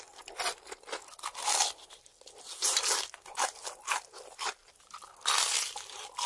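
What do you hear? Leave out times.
Close-miked crunching and chewing of deep-fried, panko-crusted cheese corn dogs: crisp bites into the crust come one after another, with short pauses between.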